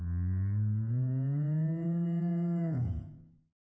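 A cow mooing: one long, loud call that slowly rises in pitch, holds, then drops sharply about three seconds in and fades away.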